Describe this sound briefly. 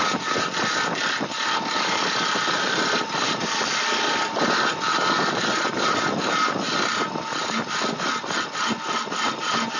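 Wood lathe running while a hand-held turning tool cuts the face of a spinning segmented wood blank: a continuous scraping cut with many sharp clicks and a faint steady whine from the lathe.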